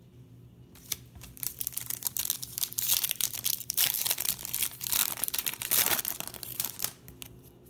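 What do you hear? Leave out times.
Foil trading-card pack wrappers being torn open and crinkled in the hands, in two long stretches of loud crackling. Between them comes quieter rustling as the cards are flipped through.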